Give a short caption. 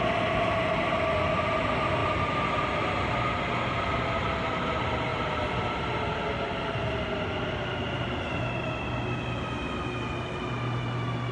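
Alstom AS-14 metro train running into the platform.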